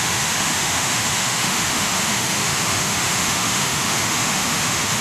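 Waterfall cascade: white water rushing over rocks, a loud, steady, unbroken rush of noise.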